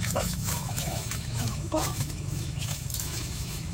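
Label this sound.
chicken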